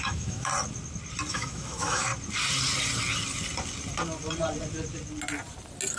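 Metal ladle stirring karonda berries frying in a kadai, clicking and knocking against the pan a few times, with a sizzle of hot oil that swells around two and a half seconds in.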